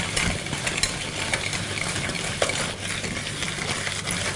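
Wire whisk beating butter and sugar by hand in a glass bowl: a steady scratchy swishing through the thick mixture, with light clicks of the wires against the glass. This is the creaming stage, working the butter, white sugar and brown sugar until creamy.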